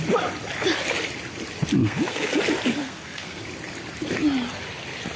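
Stream water flowing gently over rocks, with a few faint, brief voices of people nearby.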